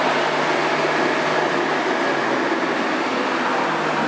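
Brick-making machinery running: electric motors and moving parts make a steady, dense mechanical din with a low hum underneath.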